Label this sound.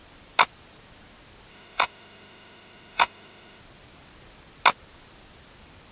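computer mouse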